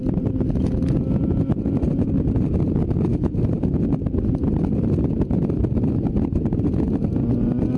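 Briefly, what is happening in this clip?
Motorcycle engine running at road speed under heavy wind rush on the microphone.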